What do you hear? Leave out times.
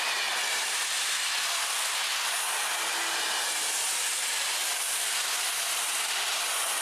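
An EP07 electric locomotive hauling PKP Intercity coaches passes at speed.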